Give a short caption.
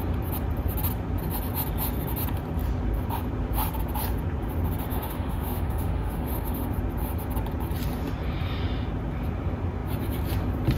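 Drawing strokes on sketchbook paper: a drawing tool scratching in short, irregular strokes, over a steady low background hum.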